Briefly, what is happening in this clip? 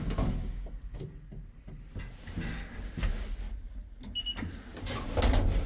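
Marrocco roped hydraulic lift in use.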